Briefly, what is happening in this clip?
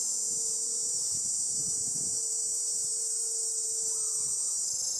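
A male cicada singing.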